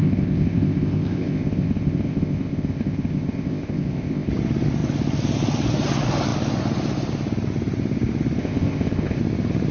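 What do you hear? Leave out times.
Small waves washing up and surging in the shallows of a beach, in several swells, over a steady low engine hum.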